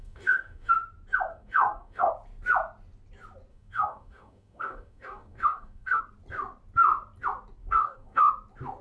Sound effects > Human sounds and actions
Alien - Cheer 5 Whistling Chirp
alternate, experimental, FR-AV2, individual, indoor, NT5, original, single, weird, XY